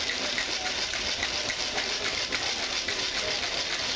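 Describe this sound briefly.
Ice rattling hard inside a metal cocktail shaker, shaken continuously in a fast, unbroken rhythm to chill vodka for martinis.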